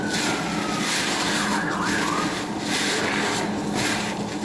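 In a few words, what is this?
sponge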